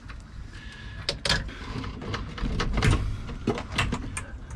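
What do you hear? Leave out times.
Irregular sharp clicks and knocks of plastic and metal parts being handled while a turn signal switch is worked loose from a steering column.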